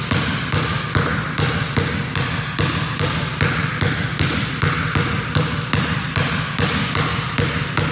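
Basketball bouncing on a hard gym floor in a steady, even rhythm, about two to three bounces a second, as it is dribbled one-handed front to back in a V dribble.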